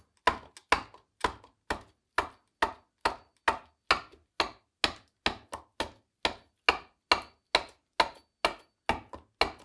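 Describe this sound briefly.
Bowl adze chopping into the hollow of a green black walnut bowl.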